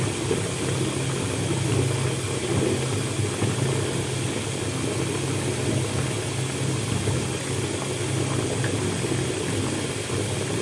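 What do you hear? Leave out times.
Bathtub filling: water running steadily from the tap into the tub, a continuous low rush of water.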